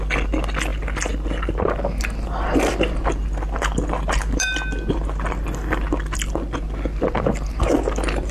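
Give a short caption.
Close-miked eating of chili-oil-dressed dumplings: a steady irregular run of wet biting, chewing and lip-smacking sounds.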